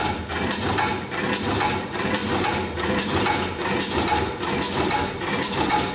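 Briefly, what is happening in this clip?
Automatic wire twisting and crimping machine running through its cycle.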